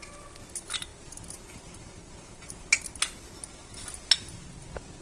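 A few light clicks and clinks, about four, as garlic cloves are picked up and dropped onto a steel plate of roasted peanuts; the loudest comes near the end.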